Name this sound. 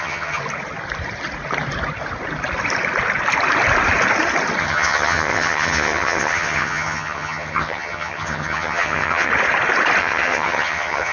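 water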